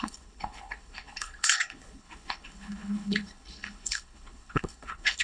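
Close-miked chewing of a mouthful of food: wet mouth clicks and lip smacks, with one loud sharp smack a little after a second in and a brief low hum a second or so later.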